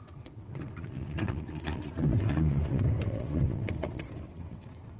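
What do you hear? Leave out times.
Rain ticking on a pop-up camper's roof and canvas, heard from inside, over a low rumble, with a few dull thumps.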